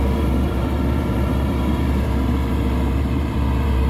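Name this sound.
tractor engine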